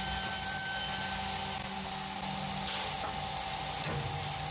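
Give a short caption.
CNC wood shaper running, its spindle cutter cutting wooden handle blanks.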